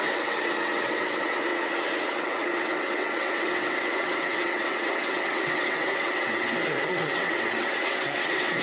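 Small electric drive motor and gearbox of a scale model Mercedes G-Class towing a caravan, whining steadily with a held high tone as it drives. It gets a bit louder near the end as the model comes closer.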